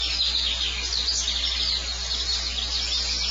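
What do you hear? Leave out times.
Many small birds chirping and calling outside the barn owl nest box, a thin, busy chorus of short high chirps that swells and eases.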